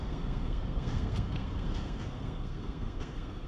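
Water swishing gently in a plastic gold pan as the last of the concentrates are swirled down to show the fine gold, a faint steady wash that swells a little in the middle.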